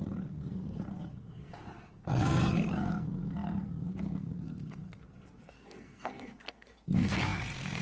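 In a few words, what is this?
tiger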